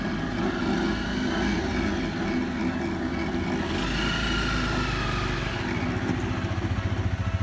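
Engine noise of a motor vehicle that comes in suddenly at the start and runs steadily, with a pitch that rises and falls in the middle. A fast, low throbbing builds up near the end.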